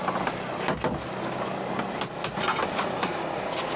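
Knocks and bumps of cockpit seat cushions and a locker lid being handled on a boat, a few sharp knocks about a second in and a cluster more after two seconds, over a steady low hum.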